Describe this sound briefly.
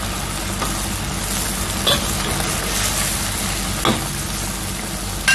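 Chicken curry sauce simmering in a wok with a steady sizzle, while a metal spatula stirs it and knocks against the pan in scattered sharp clicks.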